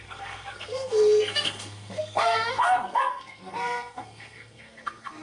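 A flock of chickens clucking and calling in short squawks, the loudest calls about a second in and again around two and a half to three seconds in.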